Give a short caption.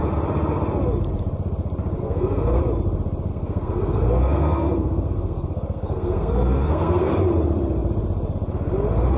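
Diesel engine of a small flatbed truck hauling a tracked combine harvester, running steadily under load.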